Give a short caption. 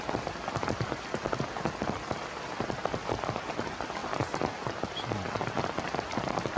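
Heavy rain falling steadily, with many close drops heard as fine ticks.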